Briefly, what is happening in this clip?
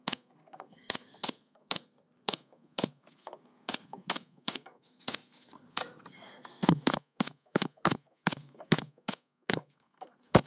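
Pneumatic brad nailer firing brads into a wooden speaker cabinet.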